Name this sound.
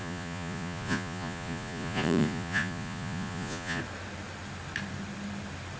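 computer click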